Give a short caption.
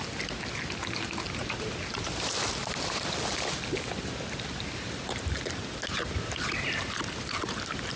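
An English setter chewing pieces of raw carrot: faint, irregular crunches and clicks of biting.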